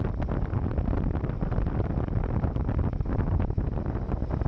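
Royal Enfield single-cylinder motorcycle riding at speed, engine and exhaust running steadily under heavy wind buffeting on the microphone.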